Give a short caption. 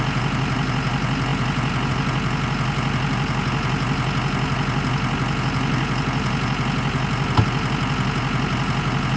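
Pickup truck engine idling steadily.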